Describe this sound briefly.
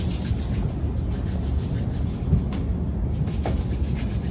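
Rustling and rubbing as papers and small objects are handled on a classroom desk, in short bouts over a steady room hum, with a couple of light knocks.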